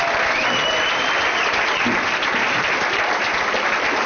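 Comedy club audience applauding steadily, with a single high whistle about half a second in.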